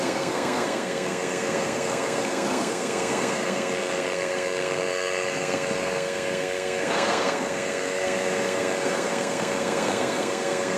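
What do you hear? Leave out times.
Steady driving noise from a vehicle on the road, an even rush of road and wind noise with a constant low hum under it, and a brief thump late on.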